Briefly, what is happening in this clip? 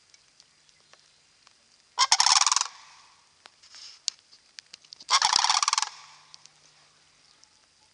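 Sandhill cranes calling.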